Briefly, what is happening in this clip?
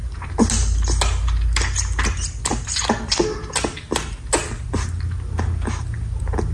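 Newborn XL American Bully puppy suckling from a feeding bottle.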